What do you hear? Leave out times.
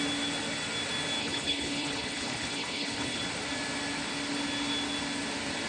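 Electric blower motor of a Super Blowback line-carrier unit running steadily, blowing a foam line carrier through a conduit run.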